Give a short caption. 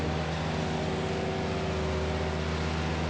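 Engine-driven vibratory plate compactor running steadily while compacting sand, a constant low drone from its motor and vibrating plate.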